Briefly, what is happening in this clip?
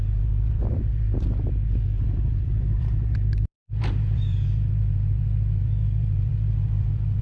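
BMW E92 M3's V8 idling steadily, a low even hum.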